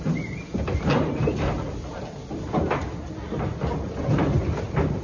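Calves' hooves clattering and thumping on a metal livestock trailer floor as they step off, with several sharp knocks a second or so apart over a low rumble of shuffling.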